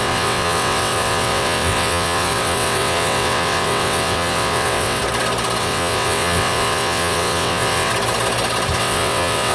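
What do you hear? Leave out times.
Film projector running steadily, its motor and film mechanism making a constant whirring clatter.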